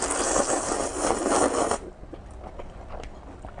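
A person slurping garlic-steamed glass noodles (vermicelli) off a scallop shell in one long slurp that stops about two seconds in, followed by soft wet mouth clicks as she chews.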